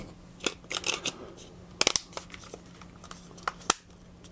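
Short plastic clicks and taps of a feature phone's battery and back cover being fitted and snapped shut, with a sharper cluster of clicks about two seconds in and a couple more near the end.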